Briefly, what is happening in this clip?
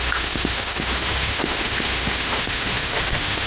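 Steady rainfall.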